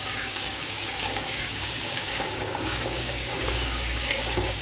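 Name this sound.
water tap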